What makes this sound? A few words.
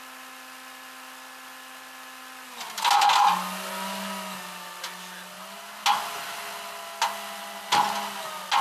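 tow truck winch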